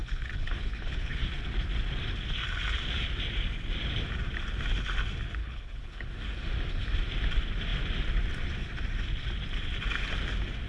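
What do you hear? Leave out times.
Wind buffeting the helmet camera's microphone over the rumble of a mountain bike riding down a muddy, snow-covered dirt trail, with a few short knocks.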